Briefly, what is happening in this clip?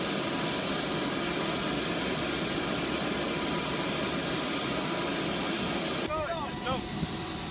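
MH-60S Sea Hawk helicopter's twin turboshaft engines and rotor running, a loud steady noise with a thin high whine, heard from inside the open cabin.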